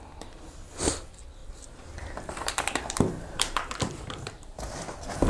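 Packaging being handled: crinkling and rustling, densest in the middle, with a few light knocks, the sharpest just after the start and another just under a second in.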